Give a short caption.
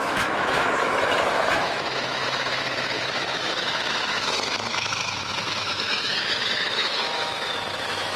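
Heavy trucks with open, straight-piped V8 exhausts driving slowly past, their engines running loud with a deep throb. They sound their air horns.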